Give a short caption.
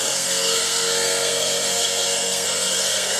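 Solar-powered electric saw on a homemade sawmill cutting lengthwise through a log. The motor's pitch wavers under load beneath a dense cutting hiss.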